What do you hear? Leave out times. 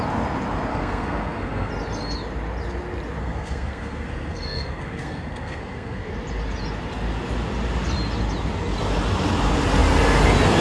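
Steady road traffic noise, with short high chirps from small birds scattered through.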